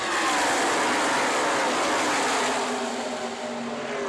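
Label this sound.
race truck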